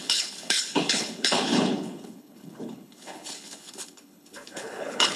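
Metal utensils clattering and knocking: a rapid run of strikes for about the first two seconds, then a few scattered knocks, with louder clatter again near the end.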